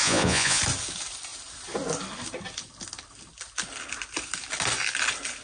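Plastic packing wrap crinkling and rustling as the wrapped package is handled, loudest in the first second. This is followed by small scratches and taps as a pocket knife works at the wrapping.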